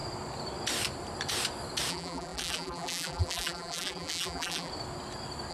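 Aerosol spray-paint can let off in nine quick short hisses, about two a second, misting paint onto a plastic kayak paddle blade.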